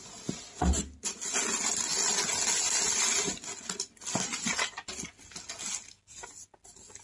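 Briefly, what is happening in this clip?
Tissue paper and paper inserts rustling and crinkling as they are handled out of a shoebox.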